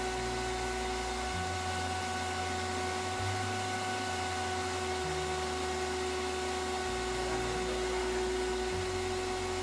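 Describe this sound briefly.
Lamaca LA-88 commercial blender's motor spinning up with a rising whine, running at one steady pitch on its low setting.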